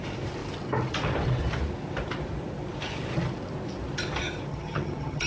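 Kitchen clatter of dishes and cutlery: a few light clinks and knocks, then a louder knock with a ringing clink near the end.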